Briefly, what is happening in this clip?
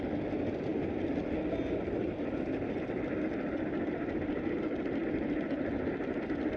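Large-scale model train running along its track, heard from on board: a steady, even rolling noise from the wheels and cars, with no clear beat.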